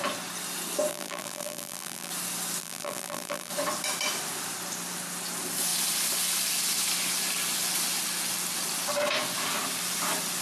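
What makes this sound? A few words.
frying pan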